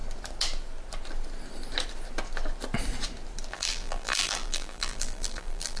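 Soft plastic coin flip crinkling and clicking as a silver coin is slid out and handled: a run of irregular small ticks and rustles, the sharpest two a little after halfway.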